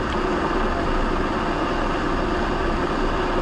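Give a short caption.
Steady engine and road noise of a Scania S500 truck under way, heard from inside the cab: an even drone and rumble with no changes.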